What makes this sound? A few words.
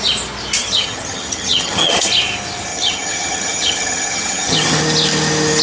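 bird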